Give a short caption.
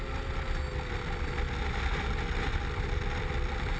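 Yamaha RX-1 snowmobile's four-stroke four-cylinder engine running at a steady trail pace, its pitch drifting gently up and down with the throttle, over a steady rushing noise.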